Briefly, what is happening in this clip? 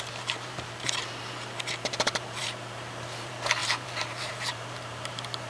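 Steady low hum of a desktop PC's fans running, in a Zalman Z9 Plus case with the CPU and case fans at about 700–980 RPM. Over it come scattered light clicks and scratches.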